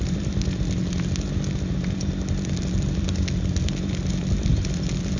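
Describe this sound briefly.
Brush pile of green interior live oak branches burning: a steady sizzling hiss with many sharp crackles and pops scattered throughout as the fresh leaves and wood burn. A steady low hum runs underneath.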